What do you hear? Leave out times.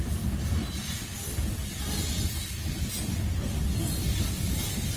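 Freight cars of a Norfolk Southern train rolling past: covered hoppers and boxcars with a steady, loud rumble of steel wheels on the rails and a flickering higher noise above it.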